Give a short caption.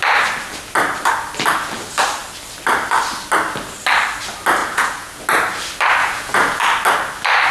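Table-tennis rally.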